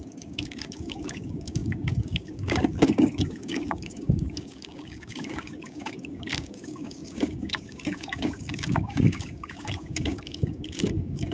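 Small waves lapping and sloshing against an outrigger boat's hull, with irregular small knocks and rustles as fishing line is handled aboard.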